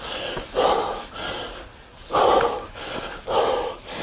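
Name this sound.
breathing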